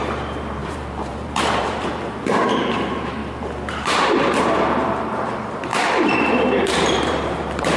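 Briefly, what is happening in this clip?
Badminton rackets hitting a shuttlecock in a fast doubles rally.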